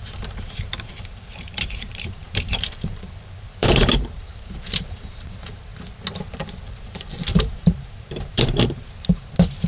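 Metal bar clamps clicking and rattling as their screw handles are turned and the clamps are taken off and set on glued wooden blocks, with scattered knocks of metal on wood; the loudest knock comes about three and a half seconds in.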